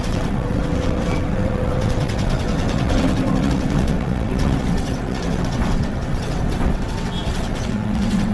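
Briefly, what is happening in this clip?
BYD electric bus driving, heard from the cabin.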